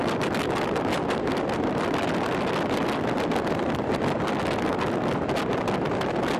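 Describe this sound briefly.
Loud, steady rush of wind and road noise from a moving vehicle, heard on the phone's microphone.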